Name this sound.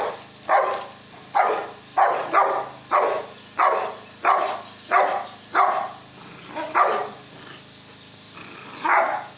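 dog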